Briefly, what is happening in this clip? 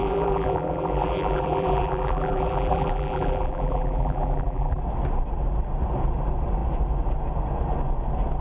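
Car driving, heard from inside: a steady low rumble of road and wind noise.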